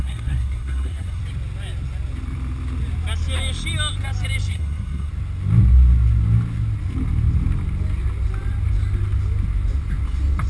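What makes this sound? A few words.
car engine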